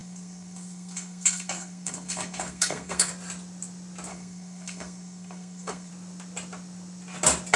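Irregular knocks and clatter of a fire alarm control panel's black inner cover being handled and fitted into its cabinet, loudest near the end, over a steady low hum from the panel.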